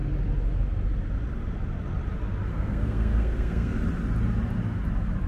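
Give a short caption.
Street traffic.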